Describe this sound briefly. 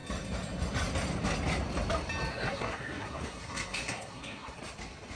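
A steam locomotive's chime whistle sounds two long, chord-like blasts.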